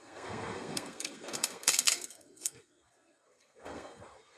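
Waves washing on the shore, broken by a quick run of sharp clicks and cracks lasting about a second and a half; the sound then drops out almost completely for about a second before the surf comes back.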